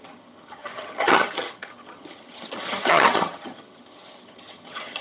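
Plastic packaging and cardboard being handled during an unboxing: two short rustles, about a second in and about three seconds in.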